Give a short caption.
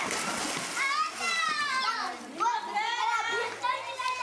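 A group of children shouting, calling and chattering as they play in a swimming pool.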